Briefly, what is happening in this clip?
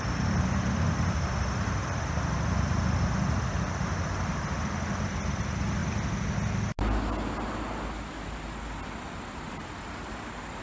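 Steady outdoor ambience: a shallow river rushing over stony riffles, under a thin, steady, high insect drone.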